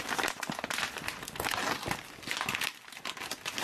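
Plastic MRE meal bag crinkling in the hands and being torn open at its tear notch: a steady run of irregular crinkles and crackles.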